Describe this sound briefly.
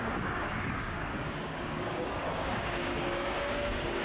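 Busy city street ambience.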